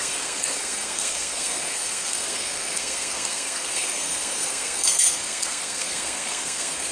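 Metal fork and spoon clicking against a ceramic plate as fried noodles are twirled and eaten, with a louder clatter about five seconds in, over a steady hiss.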